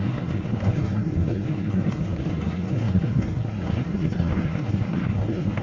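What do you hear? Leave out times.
Dishwasher running: a steady low hum with water spraying and sloshing inside.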